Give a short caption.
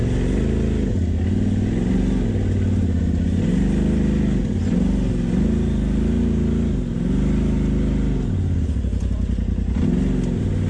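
Polaris RZR Turbo S's turbocharged twin-cylinder engine, revved in repeated short throttle blips.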